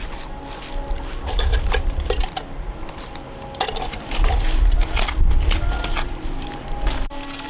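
Irregular scraping, rustling and clicking as a small hand tool digs through a pile of burnt rubbish and ash and picks out cans and bottles, with a low rumble underneath.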